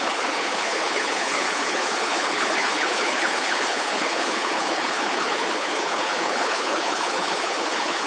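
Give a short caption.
Steady, even rushing background noise of the outdoors, with no distinct sounds standing out.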